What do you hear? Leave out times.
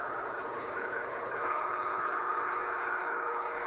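MTH O-gauge model train running on three-rail track, with wheel and motor noise.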